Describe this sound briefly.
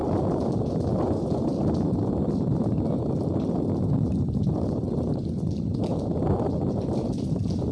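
Cyclone wind blowing hard in gusts, buffeting the phone's microphone as a loud, rough rumble that swells and eases, with rain falling.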